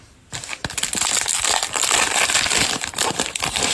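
A 2021 Panini Playoff football card pack's wrapper being torn open and crinkled: a dense crackling that starts about half a second in and goes on for about three seconds.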